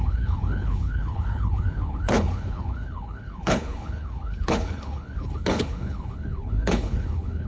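Police siren in a fast repeating yelp, about three sweeps a second, over a steady road and engine rumble. Gunshots fired at a fleeing lorry's tyres cut through it: six sharp shots about a second apart, starting about two seconds in.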